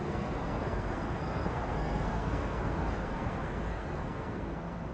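Subway train running through the rail yard: a steady low rumble that eases slightly near the end.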